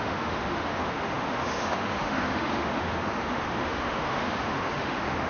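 Steady hum of distant city traffic, with a brief faint high hiss about two seconds in.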